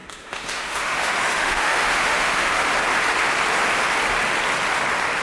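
Theatre audience applauding: a few scattered claps at first, filling out within the first second into steady, full applause.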